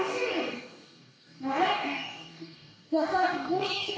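A woman's voice in short, loud phrases about every second and a half, each one trailing off.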